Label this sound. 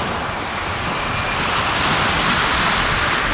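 wind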